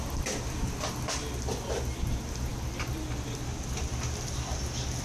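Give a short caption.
Eggs, a meat patty and ham slices sizzling on a flat-top griddle: a steady hiss over a low, steady rumble.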